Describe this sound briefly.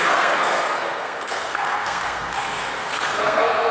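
Table tennis balls clicking off bats and table tops in rallies, several tables going at once, the hits coming in a quick irregular run and ringing in a large gymnasium.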